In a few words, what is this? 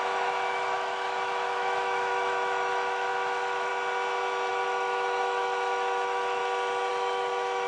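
arena horn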